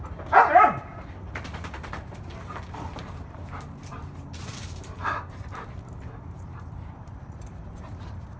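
A Doberman barks twice in quick succession about half a second in, then gives a shorter, quieter bark a little past the middle.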